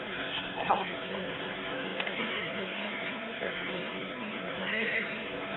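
Low steady background hiss with a faint steady hum, broken by a few small clicks and a brief faint blip about a second in.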